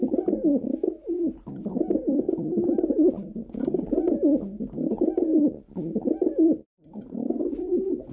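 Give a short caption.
Pigeon cooing.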